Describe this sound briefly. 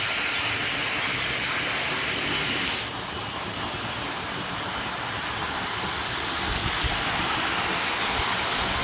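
Steady rush of water flowing in open concrete treatment basins.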